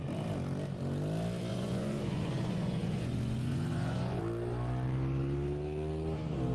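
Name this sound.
dirt bike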